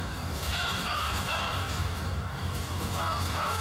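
Short sharp exhales from a boxer throwing punches: three in quick succession about a second in, then two more near the end, over a low steady hum.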